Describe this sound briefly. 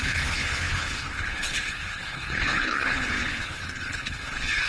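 Honda CRF450 motocross bike's single-cylinder four-stroke engine under race throttle, revving up and falling back again and again as it rides the dirt track, with occasional sharp knocks.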